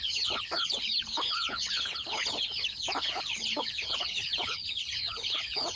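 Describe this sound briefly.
A flock of chickens: many chicks peeping continuously in high, falling chirps that overlap, with hens clucking in short calls among them.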